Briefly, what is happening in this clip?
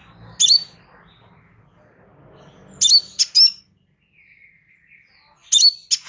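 Caged crimson sunbird giving sharp, very high chip calls, singly and in quick clusters of two to four.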